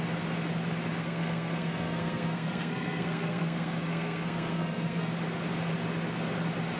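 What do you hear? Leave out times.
Steady hum and fan noise of commercial kitchen equipment, with a handful of faint clicks and knocks from knife work on a plastic cutting board.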